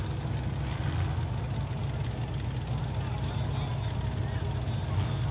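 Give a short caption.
Steady diesel engine rumble from a Kubota compact track loader working among wrecked derby cars, mixed with other engines idling, with a brief louder surge late on.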